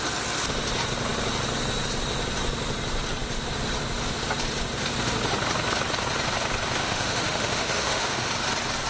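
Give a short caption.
Fiat 140-90 tractor's six-cylinder diesel running steadily under load, driving a Pezzolato PTH500 wood chipper through its PTO, with a mini excavator's engine running alongside.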